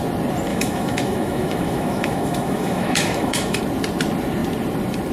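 A woodpecker tapping and chipping at tree bark in single, irregularly spaced sharp taps, two of them louder about three seconds in, over a steady low background noise.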